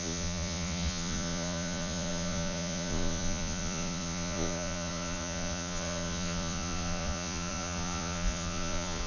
Mala Lazienkowa Street, Srem - wood cutting
at the gate of a wood processing plant. saw machinery sounds and wood rumble coming from a big shed. i was lucky to catch the sound of the machinery starting and winding down. (roland r-07 internal mics)
Śrem, Poland, 1 September 2018, 10:07